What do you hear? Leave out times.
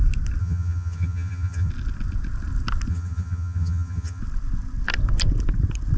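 Muffled underwater rumble of water moving around a camera housing on a speargun.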